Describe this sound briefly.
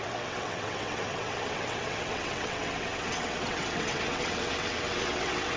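Diesel engine of a Hino heavy truck pulling slowly up a steep gravel climb with a road roller loaded on its trailer, growing gradually louder as the truck approaches.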